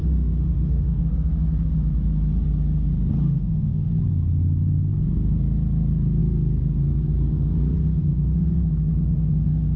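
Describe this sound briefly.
Polaris RZR side-by-side engine running at low revs, its pitch rising and falling as the throttle is worked over rough ground.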